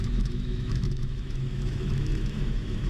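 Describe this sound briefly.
Volksplane VP-2 light airplane's engine and propeller running steadily, heard from inside the cockpit.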